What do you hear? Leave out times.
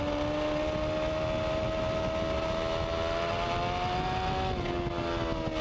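Yamaha R6's EDR-built inline-four engine running hard at high revs on track.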